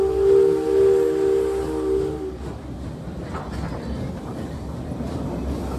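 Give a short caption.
Small steam locomotive's chime whistle sounding four blasts in a short, long, short, long pattern, each a chord of three notes, warning at a grade crossing.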